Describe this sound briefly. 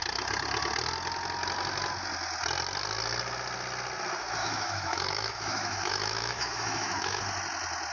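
Belarus 510 tractor's diesel engine running, its revs rising and falling.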